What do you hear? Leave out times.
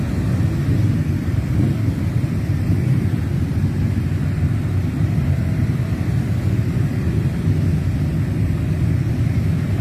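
Aprilia RSV4 RF's V4 engine running steadily under way, mixed with steady wind rush on the microphone.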